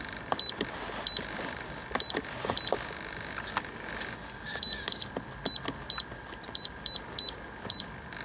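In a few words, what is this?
scan tool beep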